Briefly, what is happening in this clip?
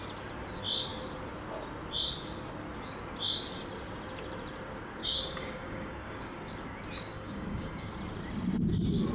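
Thunder.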